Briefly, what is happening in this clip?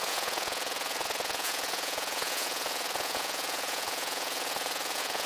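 Electric rebar bending machine running while it bends steel reinforcing bar. A loud, steady rattling clatter with a faint motor hum underneath, and a few sharper clanks now and then.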